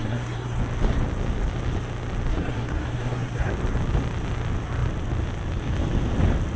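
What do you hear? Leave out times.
Wind rushing and buffeting over the microphone of a camera on a moving Cagiva Navigator motorcycle, with the low drone of the engine and road noise underneath.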